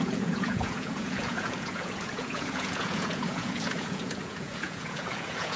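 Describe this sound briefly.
Steady trickling and lapping of seawater around a wooden fishing boat: an even wash with faint small ticks, no single event standing out.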